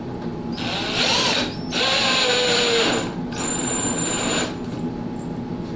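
Cordless drill driving screws into laminated plywood, run in three short bursts of about a second each, its pitch rising and falling with the trigger on the first.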